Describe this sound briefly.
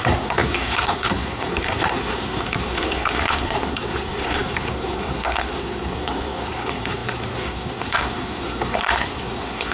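Hands squeezing and kneading water-soaked low-carb bread in a plastic bowl, working it toward a paste: irregular wet squishes and short clicks against the bowl, over a faint steady hum.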